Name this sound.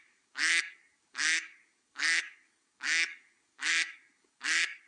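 animal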